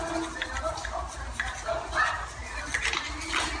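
Onion powder being shaken from a spice shaker over raw potato chunks on a metal baking tray: faint, soft shaking with a few light clicks.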